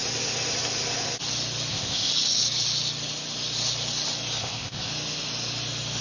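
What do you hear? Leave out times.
Wooden knife handle pressed against a stationary belt sander: a motor whine with the wood grating on the moving belt, in several cut-together passes.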